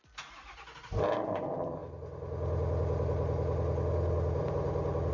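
Shelby Mustang V8 starting up: the starter cranks briefly, the engine catches with a sudden loud rev flare about a second in, then settles into a loud, steady idle through the exhaust.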